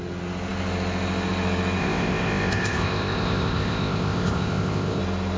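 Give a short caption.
Boat motor running steadily.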